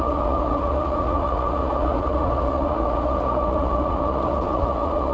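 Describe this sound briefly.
Electric bike motor whining at a steady pitch while cruising at about 32 mph, over a constant low rumble of wind and tyres.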